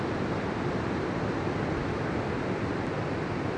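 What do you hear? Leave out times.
Ocean surf breaking and washing onto the beach.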